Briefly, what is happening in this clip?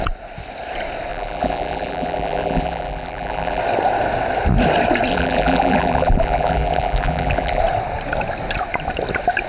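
Water sloshing and gurgling around a camera held just below the sea surface, with bubbles, a steady hum underneath and a few sharp knocks.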